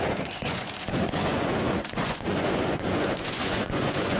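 Fireworks and firecrackers going off in quick succession: many sharp bangs and crackles over a continuous wash of noise.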